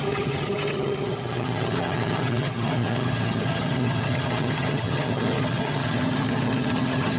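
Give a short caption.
Automatic CNC welder's arc crackling and spitting spatter as it lays a circumferential seam on a hydraulic cylinder rod turning in the chuck.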